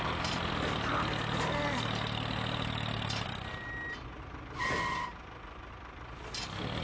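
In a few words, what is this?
tractor engine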